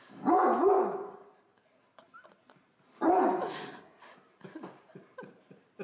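Great Dane barking for food: two deep barks in quick succession about half a second in, another about three seconds in, then a string of quieter short sounds.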